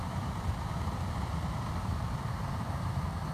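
Cyclone wood pellet burner burning at full rate with a compressor-fed blower forcing air through it: a loud, steady rumble and rush of flame and air, heaviest in the low end. The burner is at its high-output, blue-flame stage.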